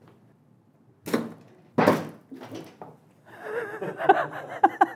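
A pedal bin's metal lid knocking open and fried chicken pieces being dumped into it: two sharp knocks about a second and two seconds in, the second ringing on briefly, with a softer knock after.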